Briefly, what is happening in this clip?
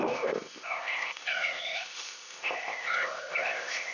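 Young rabbit hounds baying as they run a rabbit: several drawn-out, bending calls that overlap and repeat, heard at a distance.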